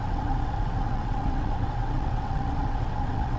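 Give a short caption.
Steady drone of a semi truck cruising on the highway: engine and road rumble heard from a dashcam inside the cab, with a constant mid-pitched hum over it.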